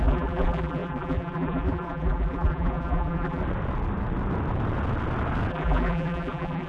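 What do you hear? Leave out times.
Motorcycle engine running steadily while riding at speed, heard from the rider's seat, with constant wind and road noise over it.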